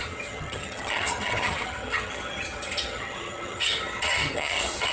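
Metal spoon clinking and scraping against a mortar as sambal is scooped around in it: scattered sharp clicks, coming closer together in the last second and a half.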